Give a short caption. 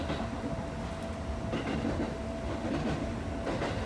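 Cab-area sound of a Chichibu Railway express electric train under way.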